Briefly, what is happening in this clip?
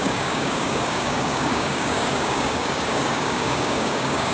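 Shallow river water rushing over a concrete spillway.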